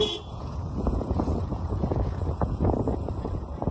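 Car driving on a narrow hill road, heard from inside: a steady low engine and tyre rumble with frequent small knocks and rattles from the uneven block-paved surface.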